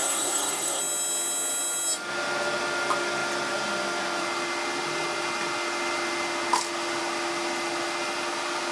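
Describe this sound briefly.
Welding arc running on aluminum sheet, a steady buzzing hum that changes tone abruptly a few times as the welds go on.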